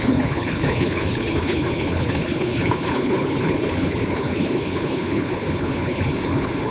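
Kubota DC93 rice combine harvester running steadily at close range, its engine and machinery making an even, unbroken drone.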